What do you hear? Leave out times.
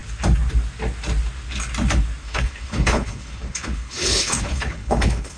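Irregular clicks, taps and light metal rattles of a door knob set being handled and fitted into a door.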